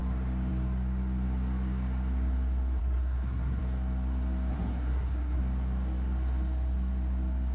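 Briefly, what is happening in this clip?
Tandem-drum asphalt road roller's engine running steadily while it compacts fresh asphalt, a constant low machine hum.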